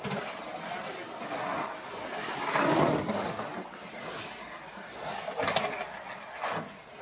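Skateboard wheels rolling and carving on the concrete walls of a skate bowl: a continuous rolling rumble that swells about two and a half seconds in as the rider carves low in the bowl, with a few sharp clacks of the board. It cuts off suddenly near the end.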